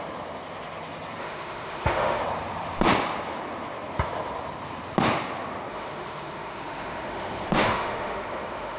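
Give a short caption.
Aerial fireworks shells bursting overhead.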